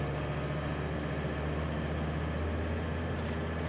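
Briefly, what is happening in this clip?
John Deere 5325 tractor's diesel engine running steadily at half throttle in road gear while pulling a hay rake, heard from the operator's seat.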